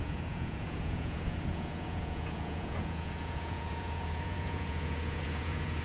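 Diesel engine of a Watermaster amphibious dredger running steadily at an even speed, a low drone that does not change.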